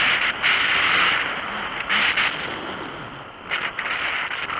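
Wind noise buffeting the camera microphone on a motorcycle riding a gravel dirt trail. It swells in loud gusts and fades between them, covering the bike's own running sound.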